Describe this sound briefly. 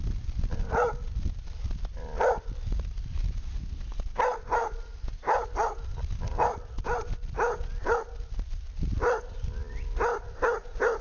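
A dog barking.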